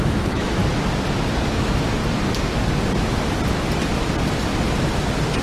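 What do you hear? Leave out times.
Steady rush of a gorge stream pouring over small waterfalls and cascades.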